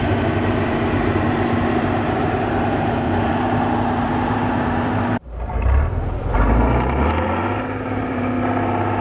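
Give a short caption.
Tatra 813 8x8 trial truck's diesel engine running loud and hard under load as the truck works through a muddy ditch and up a slope.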